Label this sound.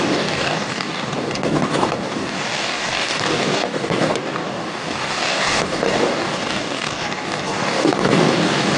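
fireworks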